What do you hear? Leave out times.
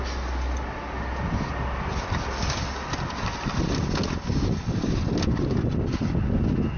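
Street traffic noise with wind buffeting the microphone.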